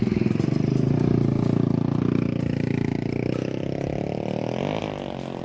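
Several small motorcycles riding up a rough dirt track and passing close by, their engines running loud. About halfway through the pitch climbs, then drops as the bikes go past and the sound fades away.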